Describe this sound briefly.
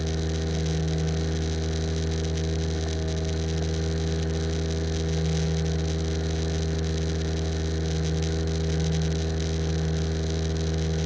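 Small plane's piston engine and propeller running steadily in flight, a low even drone with a hiss of rushing air over it.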